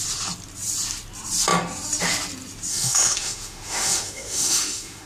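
Hand kneading crumbly semolina-and-flour dough in a steel bowl: repeated rubbing, scraping swishes against the metal, with a couple of light metallic clinks.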